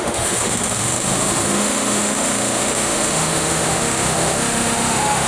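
Single-cylinder Briggs & Stratton riding-mower engine starting and revving up over about two seconds, then running steadily at high speed, wide open. It won't throttle down because the carburettor's throttle plate has come off.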